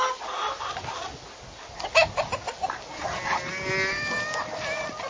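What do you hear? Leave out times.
Two Labrador retrievers play-wrestling, giving a string of high-pitched whines and yelps, some drawn out and some short and sharp.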